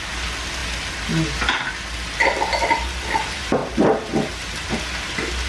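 Tomato and spice masala frying in oil in a pan, a steady sizzle, with a few light clicks and clinks of a small spoon against a glass spice jar around the middle.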